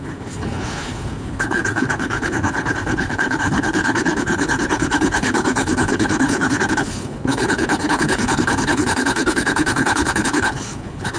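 Felt-tip Sharpie marker rubbing quickly back and forth on drawing-pad paper, coloring in a shape with fast, even scratchy strokes. The strokes start about one and a half seconds in and pause briefly twice.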